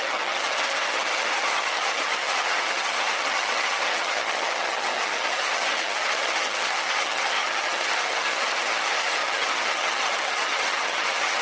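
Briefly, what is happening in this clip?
Electric motors and spinning rotors of a homemade rotating-mass rig running with a loud, even whirring noise.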